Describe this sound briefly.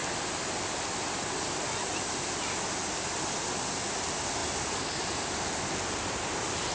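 Rushing whitewater of a fast mountain river, a steady full roar of water.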